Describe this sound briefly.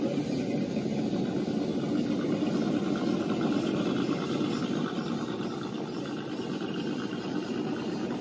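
Scale RC rock crawlers' electric motors and gears whirring steadily as the trucks drive through a shallow creek.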